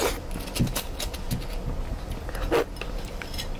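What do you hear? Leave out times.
Close-miked eating sounds: a spoon scraping sea urchin roe out of the spiny shell, with a few sharp clicks scattered through, over a steady low rumble.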